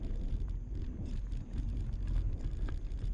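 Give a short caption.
Mountain bike riding over a dirt trail: knobby tyres crunching on the dirt, with the chain and frame clicking and rattling over bumps and a steady low rumble on the camera microphone.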